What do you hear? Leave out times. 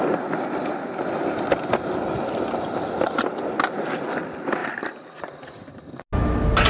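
Skateboard wheels rolling on concrete.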